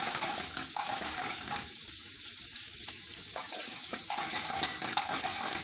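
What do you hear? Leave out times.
Fried rice with egg and peas sizzling in a hot oiled frying pan while being stirred with a metal spoon. The spoon scrapes through the rice and clinks sharply against the pan several times.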